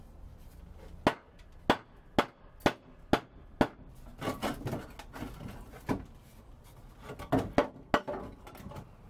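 Sharp knocks on wood, five in a row about half a second apart, then scraping and a few more scattered knocks and clatter as wooden shelf boards are worked on the stand of an old lathe.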